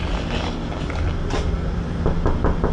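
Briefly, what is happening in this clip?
Small clicks and knocks of a door being unlatched and pushed open by hand.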